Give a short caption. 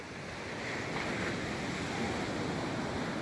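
Ocean surf: a wave breaking and its wash rushing up the sand.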